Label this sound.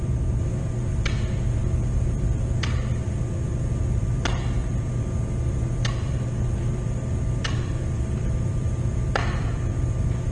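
bean bag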